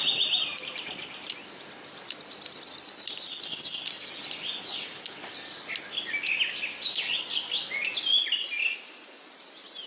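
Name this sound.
cow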